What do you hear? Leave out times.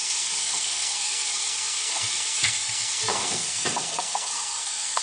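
Chopped onions sizzling steadily as they fry in a pot, with a wooden spatula scraping and knocking against the pan now and then as they are stirred.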